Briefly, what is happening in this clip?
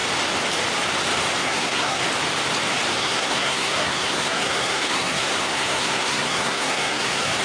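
Steady, even hiss of background noise, like rain, with a few faint ticks.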